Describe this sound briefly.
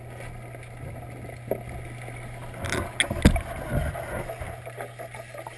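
A steady low machinery hum heard underwater in a crab holding tank.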